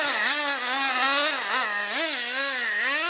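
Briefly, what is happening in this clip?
Small 2.5 cc nitro engine of a Revo RC monster truck, revved up and down in quick rises and falls as the truck is driven.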